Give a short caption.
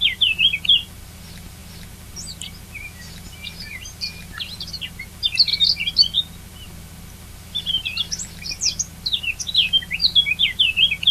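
A songbird singing.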